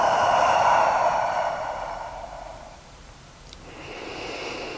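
A person breathing slowly and deeply: a long breath that starts sharply and fades over about three seconds, then a softer breath near the end.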